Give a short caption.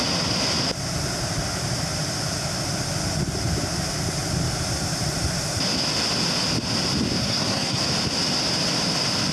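A sailboat's engine running steadily under way, mixed with rushing water from a waterfall and a steady high hiss.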